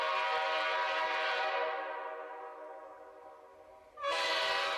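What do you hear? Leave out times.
Two blasts of a multi-tone train horn.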